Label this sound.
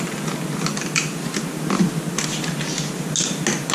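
RC truck handling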